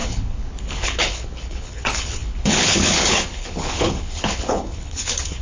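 Footsteps crunching and rustling over scattered paper and litter on a floor, a string of short rustles and clicks with one louder, longer rustle about two and a half seconds in.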